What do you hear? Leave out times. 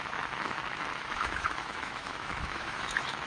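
Steady rain falling on a flooded grassy field: an even hiss, with scattered drops ticking close by.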